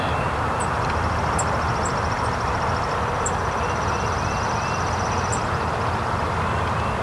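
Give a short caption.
Outdoor pond ambience: a steady low background noise with small birds chirping.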